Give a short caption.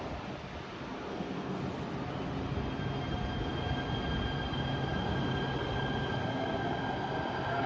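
LA Metro K Line Kinkisharyo P3010 light rail train pulling out of an underground station.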